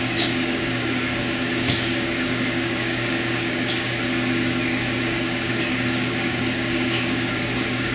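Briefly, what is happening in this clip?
Scattered small clicks and taps as 9-volt batteries and alligator clips are handled and connected by a glass jar on a table, over a steady electrical hum.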